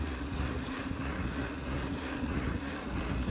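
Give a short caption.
Mountain bike rolling at steady speed on a tarmac lane: a constant tyre hum under a rush of wind on the microphone, with a few faint bird chirps.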